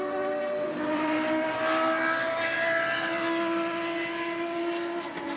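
The Ford Cosworth DFL V8 of a Tiga GC289 Group C2 race car running hard, its pitch climbing steadily as the car accelerates and dropping a little after four and a half seconds in.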